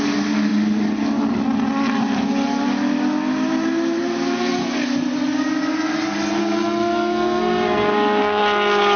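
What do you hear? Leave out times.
Unmuffled BMW M1 Procar race cars' straight-six engines running hard on track, the pitch climbing through the gears and dropping sharply on lifts and downshifts as the cars go past.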